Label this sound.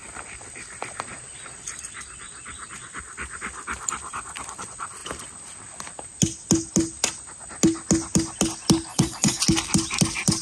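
dog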